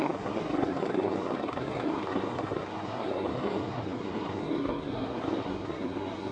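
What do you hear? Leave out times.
Several large military helicopters running, a steady rotor and turbine hum under a rushing rotor noise that swells and fades several times.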